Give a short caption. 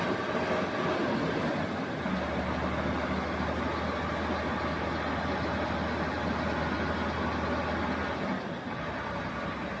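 Mobile crane's diesel engine running at raised revs.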